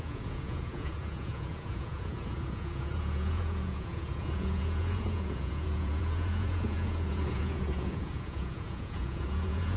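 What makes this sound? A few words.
backhoe engine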